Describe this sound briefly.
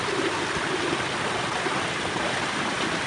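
Small rocky stream running steadily over stones, an even rush of shallow water.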